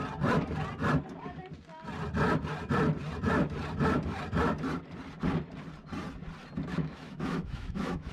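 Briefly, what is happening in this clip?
Handsaw cutting through a wooden board.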